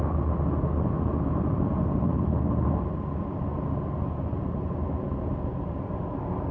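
A steady low rumble with a low hum underneath, easing slightly about three seconds in.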